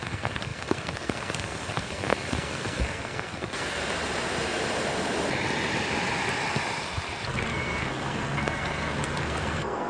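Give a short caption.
Heavy rain pouring down on a road, a dense hiss full of sharp raindrop ticks.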